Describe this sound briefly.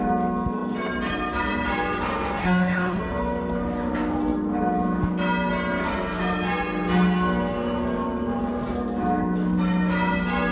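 Church bells in half-muffled change ringing: a continuous, steady sequence of overlapping bell strikes, each bell ringing open at one stroke and damped by its leather muffle at the next. Half-muffled ringing is the style used for mourning or remembrance.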